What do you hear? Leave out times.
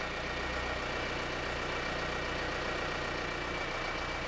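Turbocharged inboard diesel engine of a fishing boat running, with a steady low rumble and a high whine.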